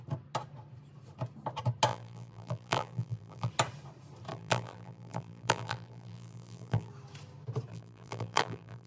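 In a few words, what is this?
cut-off tool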